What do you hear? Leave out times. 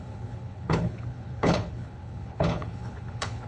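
Kitchen handling sounds: scattered light clicks and four louder short knocks or clatters, as from a glass bowl and utensils being handled beside the stove, over a steady low hum.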